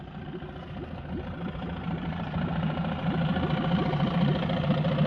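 Evinrude 15 hp two-stroke outboard motor idling steadily, now holding its idle after an adjustment of the carburetor's idle mixture screw. It grows louder over the first few seconds, then holds steady.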